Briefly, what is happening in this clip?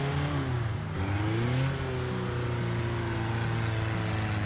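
Off-road 4x4's engine revving hard under load, its pitch rising and falling again and again, with the mud tyres spinning and throwing mud.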